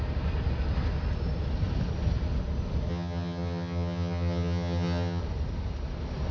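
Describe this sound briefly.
Steady road and engine noise inside a car's cabin cruising at highway speed: a loud, constant low rumble.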